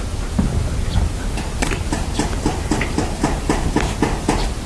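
A quick run of light, sharp clicks or taps, about four a second, starting about two seconds in and stopping shortly before the end, over a low steady background.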